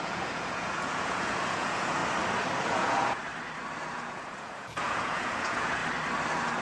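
Steady outdoor road-traffic noise of cars going by, with no words. The level drops suddenly a little under three and a half seconds in and comes back about a second and a half later.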